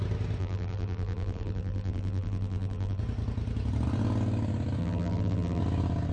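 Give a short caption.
Polaris RZR XP 4 Turbo side-by-side's turbocharged twin-cylinder engine pulling at low throttle as it crawls up a rock ledge.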